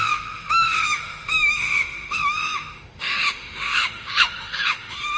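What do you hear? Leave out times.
Chimpanzee screeching.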